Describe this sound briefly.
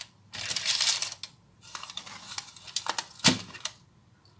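Baking parchment rustling and crinkling as baked pieces are lifted off it, in several short bursts.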